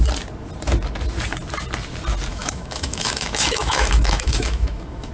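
A 2021-22 Panini Revolution basketball card pack's foil wrapper being torn open and crinkled by hand. The crackling is loudest about three and a half to four and a half seconds in.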